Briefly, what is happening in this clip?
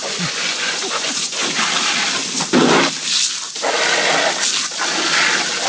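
Jet of water from a garden hose spray nozzle splashing steadily into a plastic kiddie pool, broken by several short, louder bursts as a husky lunges and bites at the stream.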